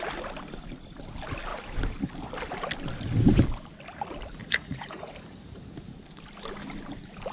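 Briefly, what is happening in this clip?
Water sloshing and splashing, with irregular knocks and a few sharp clicks, and a faint steady high tone underneath.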